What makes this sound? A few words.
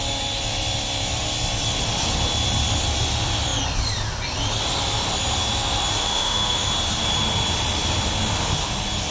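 motor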